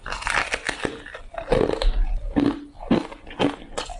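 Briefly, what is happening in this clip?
Close-up crunching and chewing of ice coated in matcha powder: a dense run of sharp, irregular cracks as the ice is bitten and ground between the teeth.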